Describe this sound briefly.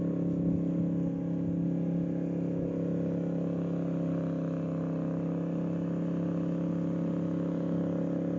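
Toyota Land Cruiser engine revving hard under load while driving through deep sand.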